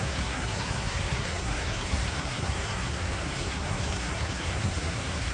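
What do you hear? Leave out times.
Steady rushing sound of water, with no rhythm or tone.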